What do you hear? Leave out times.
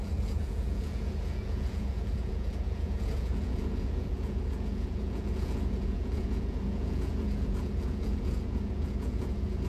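N class diesel locomotive running along the line with a steady low drone.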